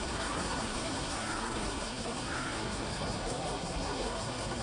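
Steady outdoor street ambience with wind and rolling noise. Three short faint chirps come in the first three seconds, over a fast, faint high pulsing like insects.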